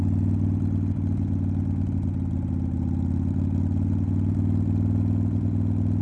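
Vehicle engine running steadily at a constant pitch, without revving, heard from inside a moving car.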